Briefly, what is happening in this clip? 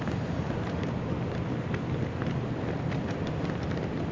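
Outdoor wind buffeting the microphone, a steady low rumbling noise with a few faint clicks.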